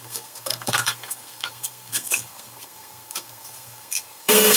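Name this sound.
power tools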